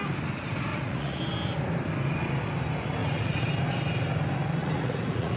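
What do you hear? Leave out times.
Street traffic noise.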